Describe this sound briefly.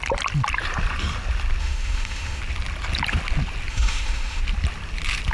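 Water sloshing and splashing around the camera as it is dipped into a rocky pool below a waterfall.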